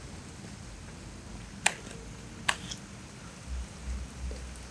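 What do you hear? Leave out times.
Kitchen knife scraping the rind of a lime to take off the zest, in short sharp strokes. A couple of single scrapes come first.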